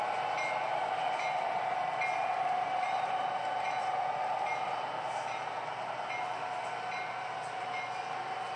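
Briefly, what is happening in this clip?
O scale model train running on the layout.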